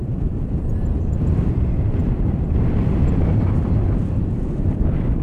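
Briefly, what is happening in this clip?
Wind buffeting the microphone of a camera carried through the air on a paraglider in flight.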